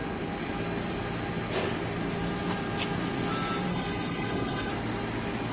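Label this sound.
car horn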